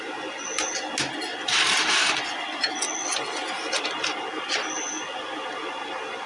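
Small clicks and knocks of multimeter probes and a car stereo being handled on a workbench, with a brief rustle about one and a half seconds in as the unit is moved. A faint short high beep repeats about every two seconds.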